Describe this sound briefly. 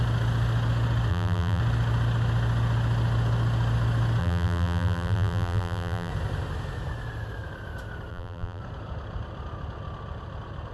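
1977 Scania 140's V8 diesel idling.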